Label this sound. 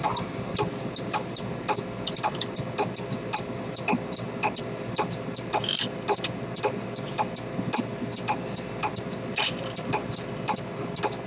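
pocket watch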